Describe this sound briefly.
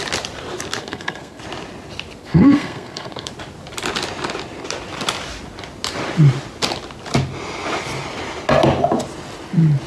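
Clear plastic bag crinkling and rustling as it is handled with metal tongs and gloved hands, with scattered sharp clicks. A few short low hums break in.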